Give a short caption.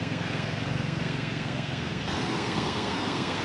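Fast, muddy floodwater rushing in a steady, loud torrent.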